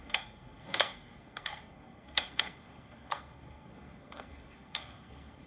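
Plastic toy parts clicking and snapping as they are handled and fitted together: about seven sharp, separate clicks at irregular intervals.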